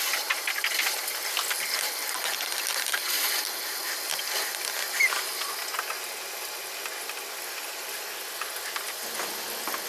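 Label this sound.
water pipe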